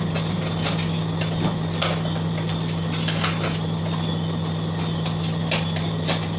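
Steady low hum under scattered light clicks and taps from paper cards and cups being handled at a table.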